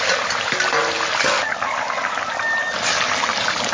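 Chicken curry sizzling and spitting in a steel kadai as it is stirred with a spatula, with a few metal clinks about a second in as the lid comes off.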